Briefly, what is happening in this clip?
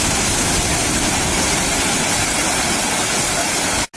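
Sea surf washing and breaking over a rocky shore, a dense steady rush with wind buffeting the microphone.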